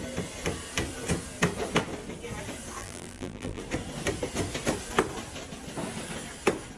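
Irregular knocks and clatter of wooden formwork boards being handled and set on a rebar-laid stair form, over a steady hiss. The sharpest knocks come about five seconds in and again near the end.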